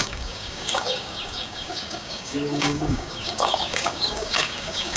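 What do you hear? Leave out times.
Hand pruning shears snipping branches of a flat peach tree.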